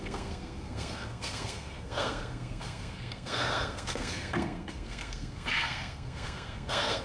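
Breathing of a person walking: four or five loud breathy exhalations about a second and a half apart, over a steady low rumble of handling noise.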